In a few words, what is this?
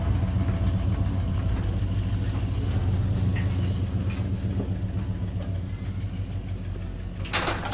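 vehicle engine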